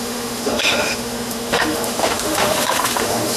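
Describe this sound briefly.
Porter-and-stock braising liquid bubbling and crackling in a pan around short ribs, with a metal fork clinking against the pan as the ribs are moved.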